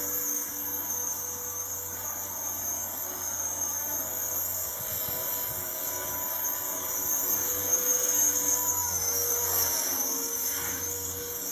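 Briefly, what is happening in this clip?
Razor 400 electric RC helicopter in flight: its brushless motor and spinning rotors give a steady high-pitched whine. The sound swells and eases as the helicopter climbs and manoeuvres.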